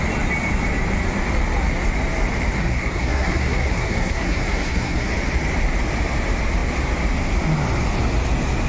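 Steady rush of water jetting from a dam's outlets and churning through the rocky river below, with a heavy low rumble.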